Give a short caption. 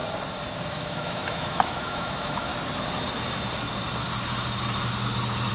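Blanchard No. 11 rotary surface grinder running under power.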